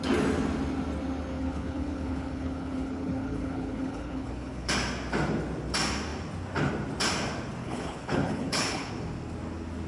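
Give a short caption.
Steel railway bogies being handled by a workshop overhead crane.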